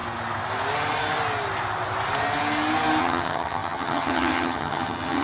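Home-built quadcopter's electric motors and propellers buzzing as it hovers low, the pitch wavering up and down every second or so as the motors speed up and slow down.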